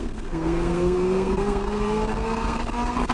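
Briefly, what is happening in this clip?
Renault Clio III RS200's 2.0-litre four-cylinder engine, heard through the exhaust, revs up hard under acceleration.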